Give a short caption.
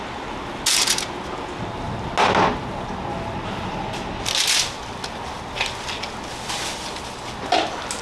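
Hand-work sounds from shaping minced pork into balls and setting them on a foil-lined tray: scattered small clicks and pats, with a handful of louder short crackles.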